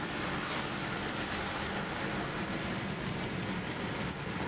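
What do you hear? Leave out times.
Nissan 300ZX Z32's V6 with a full 72 mm exhaust under way at highway speed, heard from inside the cabin.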